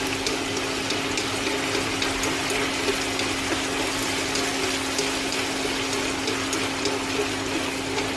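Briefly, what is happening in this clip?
Wheat-gluten (mì căn) strips braising in soy-based sauce in a hot pan, sizzling and bubbling as a utensil stirs them, with light clicks against the pan.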